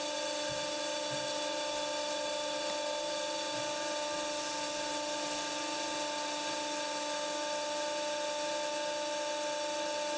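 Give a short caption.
Steady machine whine at one unchanging pitch, like a small electric motor running continuously, over a background hiss.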